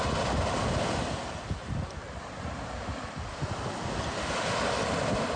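Sea surf washing onto the shore: a steady rush of breaking waves that swells about half a second in and again near the end.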